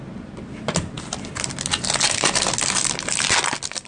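Plastic wrapper of a Topps baseball card pack crinkling as it is handled, in a run of crackles that starts about a second in, with a sharp click near the end.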